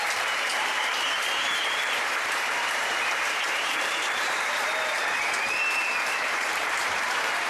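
Large audience applauding loudly and steadily, with a few high whistles rising and falling above the clapping.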